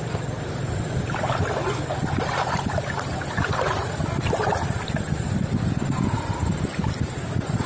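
Shallow stream running over stones, with a hooked fish thrashing and splashing at the surface as it is reeled in, and scattered short knocks and splashes throughout.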